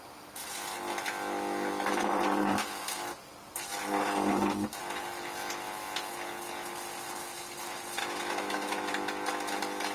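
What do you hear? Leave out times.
High-voltage electric arc buzzing steadily through a neon test screwdriver, with crackling as its handle burns in open flame.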